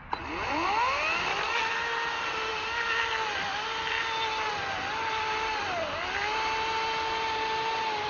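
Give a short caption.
EGO 18-inch 56-volt battery chainsaw cutting into a log.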